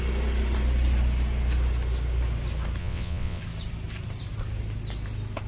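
A motor vehicle engine runs steadily with a low hum that drops away a little past halfway. From about one and a half seconds in, a small bird gives repeated short, high, falling chirps, about two a second.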